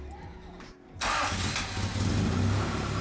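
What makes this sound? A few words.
car engine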